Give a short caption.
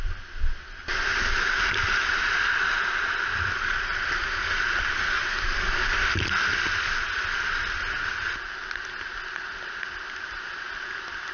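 Rushing river water around a whitewater kayak in a rapid, with a few sharp knocks. The sound changes abruptly a few times.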